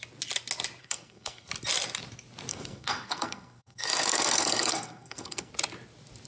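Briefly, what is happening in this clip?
Light clicks and knocks of metal brake lines and a steel bracket being handled and fitted.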